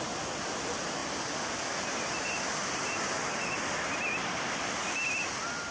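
Sea surf breaking and washing through the shallows: a steady rush of waves.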